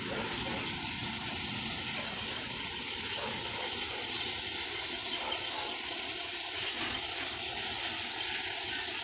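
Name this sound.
noise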